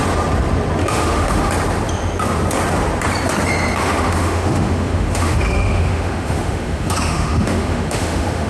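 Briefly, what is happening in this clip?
Doubles badminton rally.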